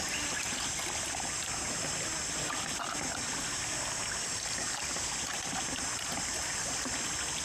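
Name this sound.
insects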